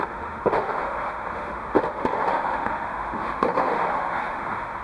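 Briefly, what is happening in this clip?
Tennis balls struck by a racket and bouncing on an indoor clay court during forehand drills.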